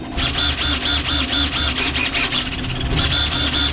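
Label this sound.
3D printer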